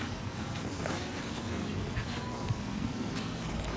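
An English bulldog puppy moving about in grass: faint scattered rustles and small ticks over a steady background hiss.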